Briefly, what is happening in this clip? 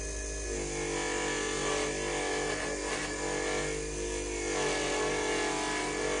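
Bench polishing motor running steadily, spinning a buffing wheel with a metal watch part held against it. The hum changes a couple of times as the part is worked against the wheel.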